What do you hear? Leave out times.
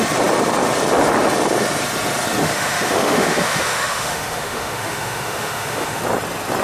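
Engine of a 115 Platypus tracked mobile home mover running steadily, its pitch shifting a couple of times.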